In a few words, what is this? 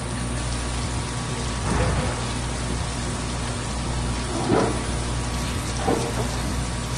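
tap water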